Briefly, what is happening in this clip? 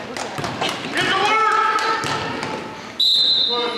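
Indoor youth basketball game in a gym hall: a ball dribbling on the hardwood floor and sharp knocks, under loud overlapping shouts from players and spectators.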